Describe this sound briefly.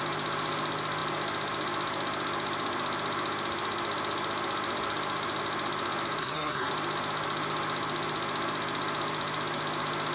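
Film projector running: a loud, steady mechanical whirr and hum that does not change.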